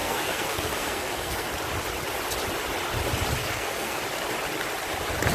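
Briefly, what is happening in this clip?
Steady hiss of gusty wind in the open.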